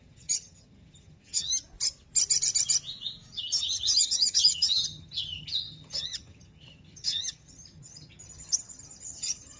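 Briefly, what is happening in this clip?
Sogon (sogok ontong) sunbird singing.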